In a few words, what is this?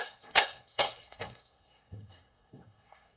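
rattle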